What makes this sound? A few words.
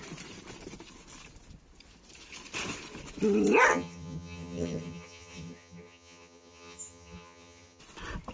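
dog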